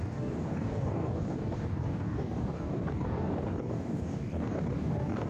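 Wind buffeting the microphone of a camera on a moving road vehicle, over a steady rumble of engine and road noise.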